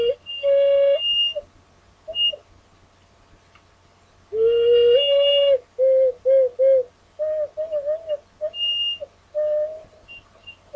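Six-hole ocarina played in short phrases, tried out while it is being retuned with tape: a few held notes, a pause of about two seconds, then a longer note that steps up in pitch followed by a run of short, quick notes.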